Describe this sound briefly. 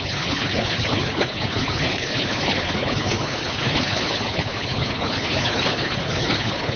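Steady machine noise of a PVC tape packing line running: the tape-roll feeder bowl, conveyor and shrink packing machine make an even din.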